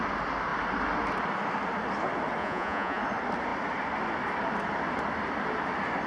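Steady outdoor urban background noise, an even hiss and rumble with no distinct events.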